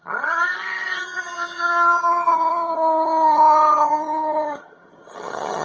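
A cat giving one long, drawn-out yowl that slowly falls in pitch, then a short hiss near the end: the warning sounds of a cat squaring up to another cat.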